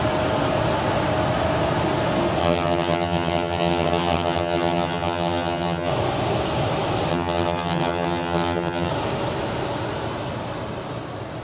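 Truck-mounted runway sweeper running, a steady loud noise with a whine running through it, growing fainter in the last few seconds as it pulls away.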